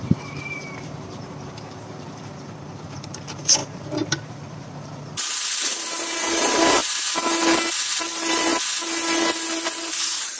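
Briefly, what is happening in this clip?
Small steel hardware being handled and fitted together: a ball bearing, nuts and washers clinking on a threaded rod.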